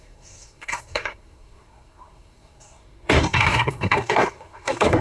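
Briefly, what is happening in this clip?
White plastic extension table of a Usha Janome Dream Maker 120 sewing machine being handled and slid onto the machine's free arm.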